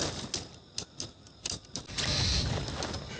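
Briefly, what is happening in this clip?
A tent being pitched.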